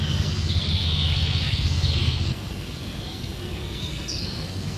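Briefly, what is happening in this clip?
Woodland songbirds singing and chirping on and off throughout.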